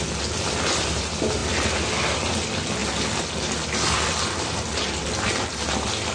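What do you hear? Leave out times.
Chicken curry gravy simmering and sizzling in a pan, with a spoon stirring through it.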